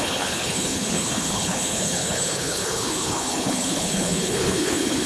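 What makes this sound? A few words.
vacuum blower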